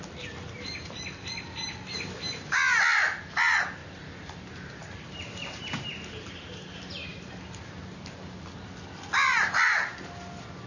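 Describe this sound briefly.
House crows cawing: nine loud, harsh caws in four short bouts of two or three calls.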